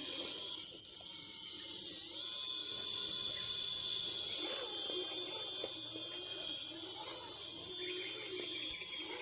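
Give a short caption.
1/10-scale RC rock crawler's electric motor and geartrain whining steadily as the truck crawls over rocks.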